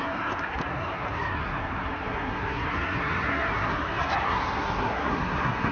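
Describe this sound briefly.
Steady rumble of jet airliner engines at an airport, swelling slowly in loudness a few times, with a low steady engine hum and road traffic mixed in.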